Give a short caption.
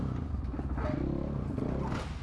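Supermoto motorcycle engine running and revved in a few short blips while the bike is stuck, with a thump and some clatter.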